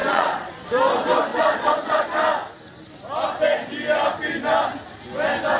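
A crowd of protesters chanting a slogan in unison: rhythmic shouted phrases, repeated with a short break about two and a half seconds in.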